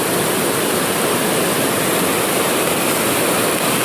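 Fast river water rushing and churning around boulders close by: a steady, even rush of whitewater.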